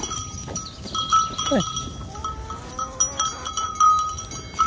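Sheep close by, with a short call sliding down in pitch a little under two seconds in. Light bell-like chiming rings through, loudest about four seconds in.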